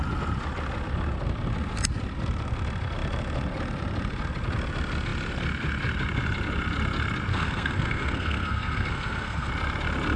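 A small boat's motor running steadily at low speed over a constant low rumble, with a faint steady whine higher up that strengthens about halfway through. A single sharp click about one and a half seconds in.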